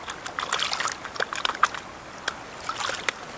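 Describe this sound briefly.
Irregular small splashes and trickling water from a chub being handled in a landing net at the surface of a shallow river.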